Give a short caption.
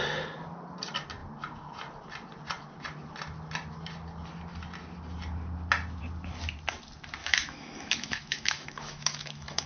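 Electrical cable being worked into a mains socket's back box, with an irregular run of small clicks, crinkles and scrapes from the handling.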